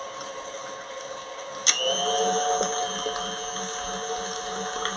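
Stand mixer's motor running with its whisk attachment beating cream cheese in the steel bowl. About one and a half seconds in there is a click, and the motor's whine shifts to a new pitch and gets a little louder.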